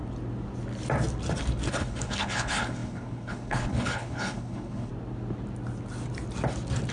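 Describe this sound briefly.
Kitchen knife slicing raw beef suadero on a wooden cutting board: scraping cuts through the meat and fat, with the blade knocking on the board a few times.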